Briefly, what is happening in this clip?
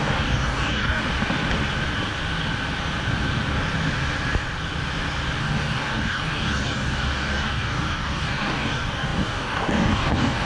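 SBB Interregio train running, heard from inside the passenger car: a steady low rumble with a few sharp clicks and knocks scattered through it.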